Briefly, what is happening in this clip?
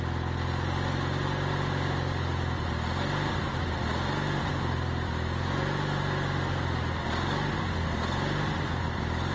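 Garden tractor's small gasoline engine running steadily at a constant speed. It drives the tractor at a slow creep through its hydrostatic transmission.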